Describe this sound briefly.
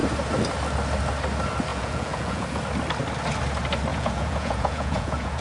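Shantui DH17C2 bulldozer's diesel engine running steadily under work, with a constant scatter of clanks and knocks over it.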